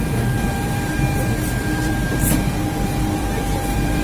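Steady ventilation hum with a constant high-pitched whine, from the cooling and air conditioning around racks of flight-test computer equipment inside an airliner cabin.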